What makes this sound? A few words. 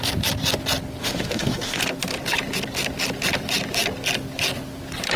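ratchet wrench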